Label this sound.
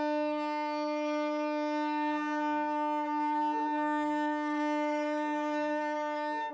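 ship horn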